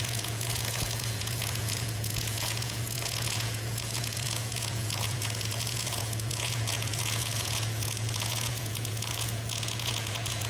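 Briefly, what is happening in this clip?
MIG (GMAW) welding arc burning continuously through a single-pass weld on metal plate: a steady crackling sizzle with a constant low hum underneath, unbroken throughout.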